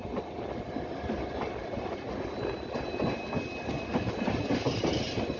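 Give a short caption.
A passenger train's coaches running over rail joints and points, the wheels knocking and clattering in quick irregular strokes over a steady rumble.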